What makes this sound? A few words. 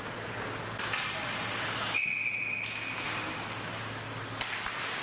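referee whistle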